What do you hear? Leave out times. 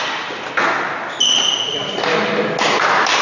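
Celluloid-type table tennis ball being struck back and forth in a rally, a quick run of sharp ball-on-bat and ball-on-table clicks, each with a short high ping.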